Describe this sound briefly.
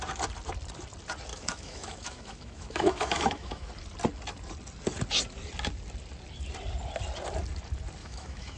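A wooden spoon working a pot of thick, sticky fufu in an aluminium pot to get it to the right consistency: irregular wet squelches and occasional knocks of the spoon against the pot, over a low steady rumble.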